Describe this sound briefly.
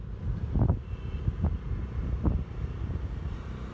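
Two-wheeler riding through street traffic: a steady low engine and road rumble.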